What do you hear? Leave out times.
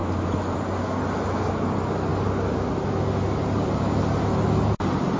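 Road traffic: cars passing on a road.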